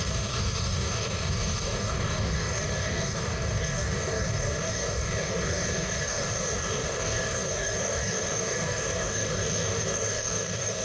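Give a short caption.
Jet airliner engines running steadily, an even rush of noise with a steady high whine over it.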